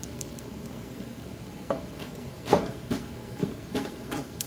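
Kitchen knife rough-chopping pineapple on a plastic cutting board: a series of about seven sharp, irregular chops starting about two seconds in.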